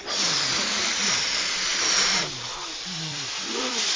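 A loud rushing hiss, like air escaping, lasting about two seconds, with short falling groans repeating over it and carrying on after the hiss fades.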